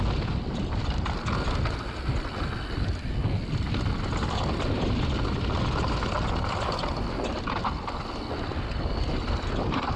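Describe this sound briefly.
Wind buffeting the camera microphone during a fast mountain-bike descent on dirt singletrack, mixed with the knobby Maxxis tyres (Assegai front, DHR II rear) rolling over the trail and the bike chattering over bumps.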